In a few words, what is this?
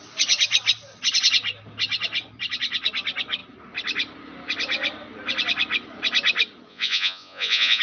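myna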